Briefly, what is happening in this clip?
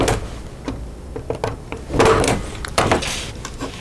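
Plastic clacks and handling sounds as twisted-pair wires are pressed into the teeth of a 110 punch-down block.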